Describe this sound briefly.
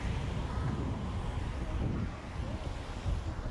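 Wind rushing over the camera's microphone as a mountain bike rides along a wet paved path, with the hiss of its knobby Schwalbe Magic Mary tyres on the wet surface and road traffic passing alongside.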